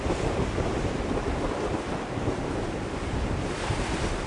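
Rough sea surf washing and breaking against the rocks, with wind buffeting the microphone in a steady low rumble.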